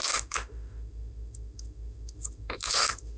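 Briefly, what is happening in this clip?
Soft, sticky strips of clay peeled out of a flexible silicone mould and handled.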